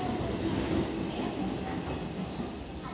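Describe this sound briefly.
A red Keikyu electric train moving along the platform, wheels rumbling on the rails under a whine that rises and falls in pitch.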